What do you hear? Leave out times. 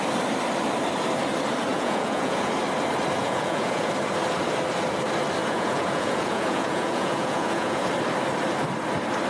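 Stainless-steel QX-22 papaya washing machine running. Its tank of water churns and bubbles over a steady mechanical hum.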